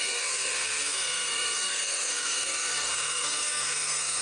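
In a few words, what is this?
power tool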